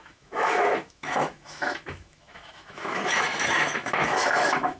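Foam RC wing halves and tools being handled on a wooden workbench: a few short rustles, then a longer stretch of rubbing and scraping about three seconds in as a wing is slid into place.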